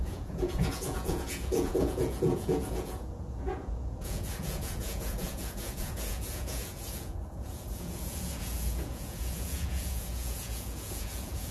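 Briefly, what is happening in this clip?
Small cordless power tool with an abrasive disc whirring as it grinds the painted steel of a kei truck's cab.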